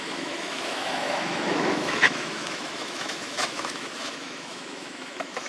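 Dry leaves crackling in a few sharp snaps as a baby macaque scrambles over leaf litter, over a steady outdoor hum that swells and fades about two seconds in.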